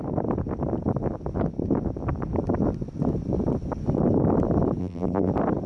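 Wind buffeting the microphone, a gusting noise that rises and falls unevenly, with many small crackles through it.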